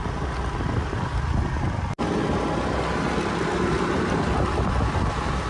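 Steady noise of a moving road vehicle, with wind rumbling on the microphone; the sound drops out for an instant about one and a half seconds in.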